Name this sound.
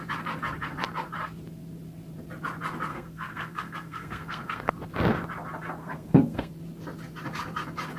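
scraping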